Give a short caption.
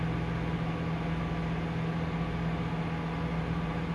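Hamilton Beach microwave oven running.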